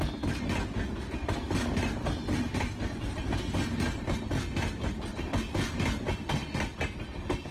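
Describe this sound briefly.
Wheels of a long train of air-conditioned passenger coaches passing close by at speed, a loud, steady, rhythmic clickety-clack of wheels over rail joints over a low rumble.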